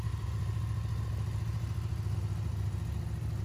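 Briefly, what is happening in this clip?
Honda VFR800X Crossrunner's V4 engine idling steadily.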